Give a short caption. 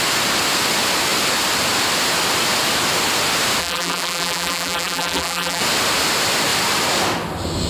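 SpaceX SuperDraco hypergolic thruster in a static test firing.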